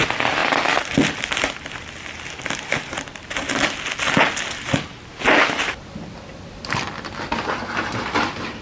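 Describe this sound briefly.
Bubble wrap crinkled and squeezed in the hands, a dense crackling run of plastic rustle and sharp popping bubbles.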